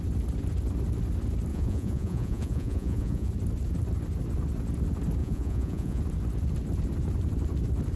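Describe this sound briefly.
Bell UH-1 Huey helicopter in flight, heard from aboard: a loud, steady drone of its turbine engine and two-blade main rotor.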